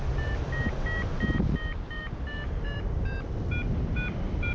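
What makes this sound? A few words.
variometer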